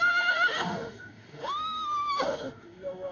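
An Arabian stallion whinnying twice: a call of about a second, then a second call of about the same length that holds a steady high pitch.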